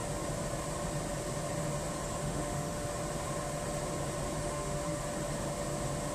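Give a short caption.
Steady hum of boiler-room machinery running, with one clear steady tone over a constant rushing noise.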